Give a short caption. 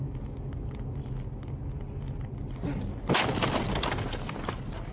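Car cabin noise from a dash camera.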